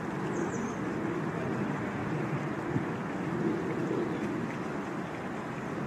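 Calm sea water washing gently against a rocky shore, a quiet steady wash that swells and eases slowly, with one short click about halfway through.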